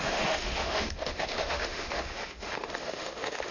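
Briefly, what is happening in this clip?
Tubbs Flex snowshoes crunching and scraping on packed snow step after step, with many short clicks and a close rustle of clothing near the microphone.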